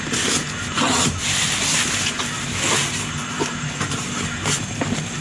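A utility knife slicing packing tape on a cardboard box, then the cardboard flaps being pulled open and the packing peanuts inside rustling. There are several short scraping and ripping sounds, the loudest about half a second in, over a steady low hum.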